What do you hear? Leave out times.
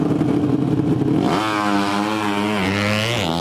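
Tuned 150 cc drag-bike engines running loud at a fast idle.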